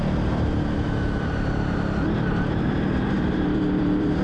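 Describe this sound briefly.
Honda VFR800 motorcycle's V4 engine running at a steady road speed.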